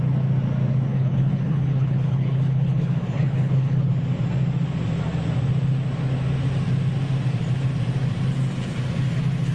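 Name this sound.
diesel train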